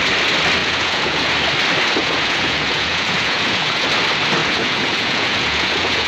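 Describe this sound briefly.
Heavy rain and hail pelting pavement and lawn: a loud, steady hiss of falling water with a dense patter of hailstone impacts.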